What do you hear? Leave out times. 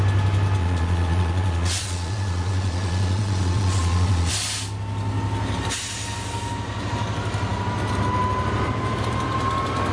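Class 67 diesel-electric locomotive 67003 powering away with its train, heard from the coach window just behind it.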